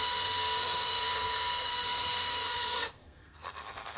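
Electric drill spinning an RC truck's center driveshaft held in its chuck with a steady whine, then stopping about three seconds in. The shaft is being spun to check it for a bend.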